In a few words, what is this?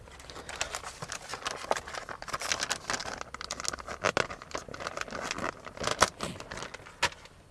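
plastic packaging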